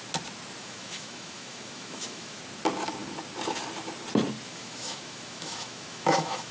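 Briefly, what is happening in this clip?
Paper cut-outs being handled and laid onto a card mock-up: faint scattered rustles, light taps and small clicks of paper.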